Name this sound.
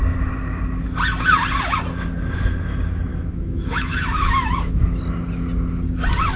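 fishing reel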